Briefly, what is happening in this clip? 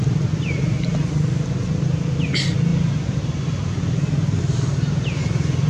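Steady low rumble throughout.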